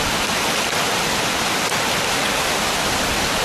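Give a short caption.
Steady rush of a fast mountain river running over rocks and rapids.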